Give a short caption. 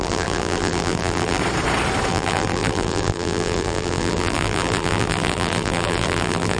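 Sodi rental kart's 390cc Honda single-cylinder four-stroke engine running hard through a lap, heard close up onboard.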